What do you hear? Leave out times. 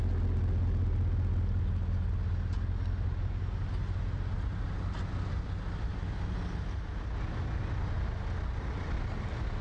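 Motor vehicles running in slow street traffic.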